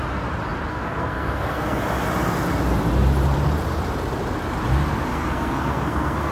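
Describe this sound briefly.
Road traffic going by.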